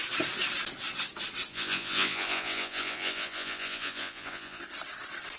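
Hand-scrubbing of an oven door's glass with a dishwasher tablet: a gritty rubbing in rapid back-and-forth strokes that eases off in the last couple of seconds.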